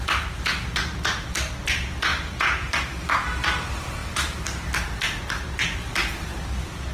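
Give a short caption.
Percussive massage strikes, palms pressed together so that the loose fingers clap as the hands chop against the thigh.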